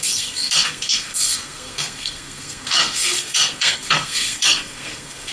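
Wooden spatula scraping and tapping on a flat pan as a garlic paratha is pressed and loosened while it cooks: irregular short scrapes and taps with quiet gaps between them.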